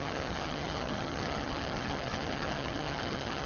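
Heavy rain pouring down steadily: a dense, even hiss with no let-up.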